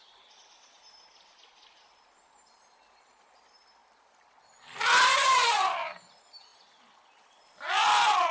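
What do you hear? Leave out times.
African elephants trumpeting.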